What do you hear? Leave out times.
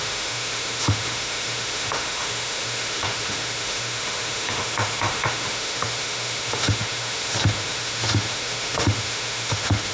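Knife chopping baby bell peppers on a cutting board.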